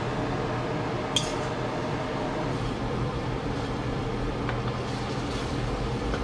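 Steady kitchen noise while cooking, with a few light clinks of dishes and utensils, the sharpest about a second in.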